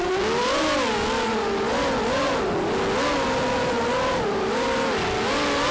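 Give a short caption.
Armattan F1-4B racing quadcopter's four Cobra 2204 2300KV brushless motors whining, the pitch swooping up and down constantly with rapid throttle changes in flight.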